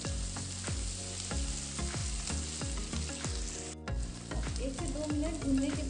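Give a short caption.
Sliced onions sizzling steadily in hot oil in an iron kadhai while being stirred with a wooden spatula.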